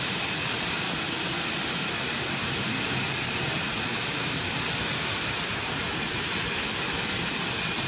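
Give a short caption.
Aircraft turbine engine running steadily, a continuous high-pitched whine over a rushing base.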